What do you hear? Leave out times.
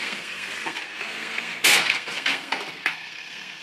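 Diesel engine of a backhoe loader working.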